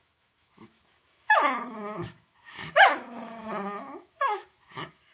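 A Cocker Spaniel vocalizing in a series of drawn-out calls, each starting high and sliding down in pitch, with a couple of short calls in between. She is demanding to be taken for a walk.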